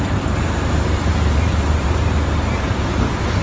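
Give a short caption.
Diesel engine of a DEMU train's power car running with a steady low drone as the train pulls slowly away, heard from on board beside the power car.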